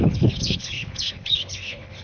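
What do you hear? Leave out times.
Small birds chirping in quick runs of short, high calls.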